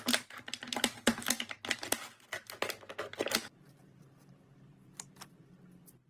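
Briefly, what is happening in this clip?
Clicks, taps and crackling of a plastic effervescent-tablet tube and a cut-off plastic bottle being handled as a tablet is dropped into the bottle.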